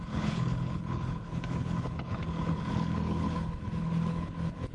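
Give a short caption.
Boat's outboard motor idling steadily, a low even hum.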